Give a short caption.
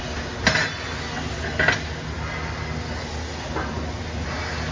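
Steady low drone of factory machinery.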